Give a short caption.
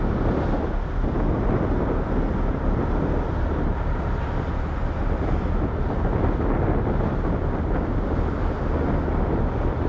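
Wind rumbling on a mobile phone's microphone over the open sea, with the wash of water and a low steady hum underneath.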